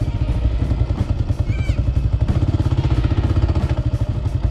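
Kawasaki KLR650 single-cylinder four-stroke engine running as the bike rides a dirt bush track two-up, with a steady fast beat of exhaust pulses.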